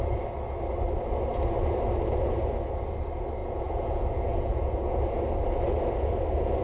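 Wind on an outdoor webcam microphone: a steady, slightly gusty rumbling noise.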